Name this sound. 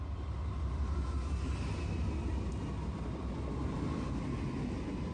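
freight train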